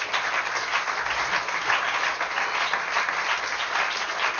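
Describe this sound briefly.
Audience applauding in a steady round of dense clapping.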